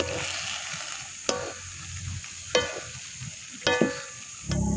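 Water spinach stir-fry sizzling in an aluminium wok while a wooden spatula stirs it. The spatula strikes the wok four times, each a sharp, briefly ringing clack. The sizzling stops a little before the end.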